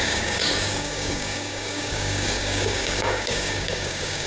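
Sliced bell peppers and bitter melon sizzling as they are stir-fried over high heat in a stainless steel pot. A wooden spatula clicks and scrapes against the pot several times, most of them a few seconds in.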